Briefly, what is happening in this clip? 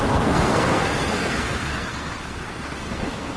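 Ocean waves washing onto a shore.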